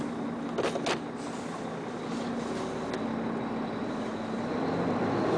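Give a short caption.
Steady rushing hiss with a faint high whine as cream is pumped out of a tanker truck through a stainless line with a sight glass.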